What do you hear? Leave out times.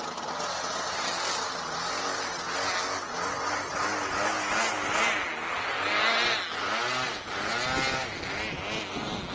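Electric RC model Beechcraft Bonanza flying by.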